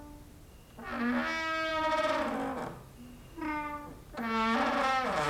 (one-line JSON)
{"title": "Mladinska, Maribor, Slovenia - late night creaky lullaby for cricket/9", "date": "2012-08-15 23:55:00", "description": "cricket outside, exercising creaking with wooden doors inside", "latitude": "46.56", "longitude": "15.65", "altitude": "285", "timezone": "Europe/Ljubljana"}